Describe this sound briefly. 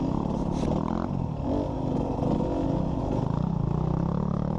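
Dirt bike engine revving hard and backing off over and over as the rider throttles and shifts through the trail, its pitch constantly rising and falling. Clatter and knocks from the bike over rough ground run underneath.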